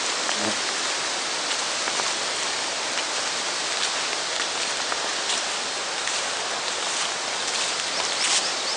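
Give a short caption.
Outdoor ambience in a summer birch wood.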